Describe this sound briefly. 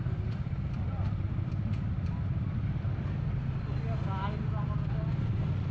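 Road traffic: car and motorcycle engines running steadily.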